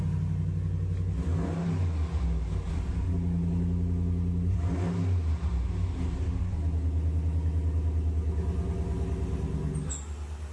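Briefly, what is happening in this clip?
Ram 1500 Rebel's 5.7-litre V8 running through its stock exhaust, revved a few times.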